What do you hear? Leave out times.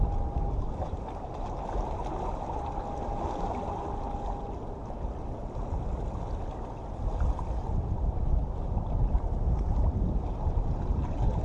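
Wind buffeting the microphone with a low rumble over small waves washing against jetty rocks, swelling now and then.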